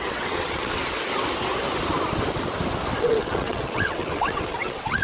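Surf on a sandy beach: waves breaking and washing far up the shore in a steady wash, with wind on the microphone. From about three and a half seconds in, a few short distant shouts of bathers rise over it.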